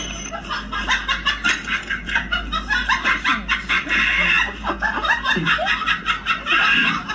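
Laughter in many quick, short bursts of snickering and chuckling, over a low steady rumble.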